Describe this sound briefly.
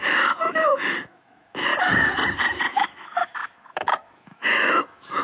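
A person gasping in about six short, loud bursts, some with a brief sound of the voice.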